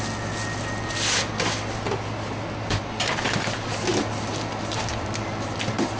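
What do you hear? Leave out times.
Handling sounds of a crepe being folded and pushed into a paper cone: scattered light clicks, taps and paper rustles over a steady low hum.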